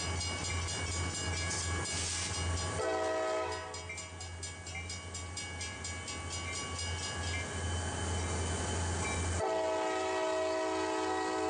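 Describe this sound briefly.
CSX diesel freight locomotive horn blowing a long blast, a short one and another long one as the train approaches and passes, over the low rumble of the diesel engines.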